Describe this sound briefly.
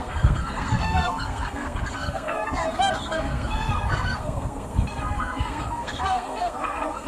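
A mixed flock of greater white-fronted geese and cackling geese calling without pause, many short calls overlapping into a continuous chorus, over a low rumble.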